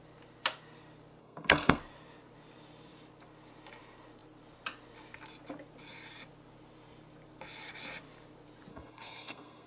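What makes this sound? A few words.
bore snake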